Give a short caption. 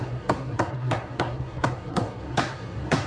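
Table saw with a stacked dado blade.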